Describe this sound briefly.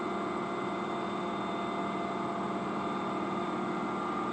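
SNCF BB 7200 electric locomotive standing at the head of its train with its equipment whining.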